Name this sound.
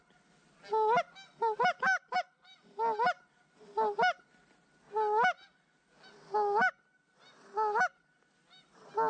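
goose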